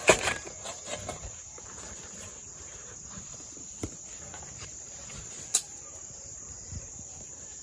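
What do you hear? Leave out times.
A knife cuts through a rolled chapati on a banana leaf.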